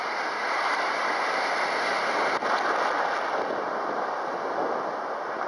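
Breaking surf and churning whitewater heard close up at water level: a loud, steady rushing noise.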